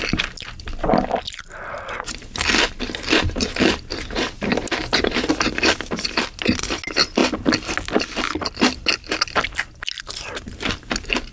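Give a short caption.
Close-miked crunchy chewing, one crunch after another in an uneven stream, with short breaks a couple of times.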